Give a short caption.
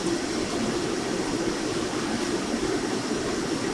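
Steady rushing background noise of a commercial kitchen, even throughout with no distinct knocks or clicks.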